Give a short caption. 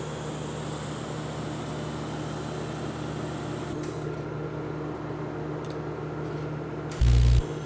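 Steady buzzing hum and hiss of TIG welding on stainless steel tubing.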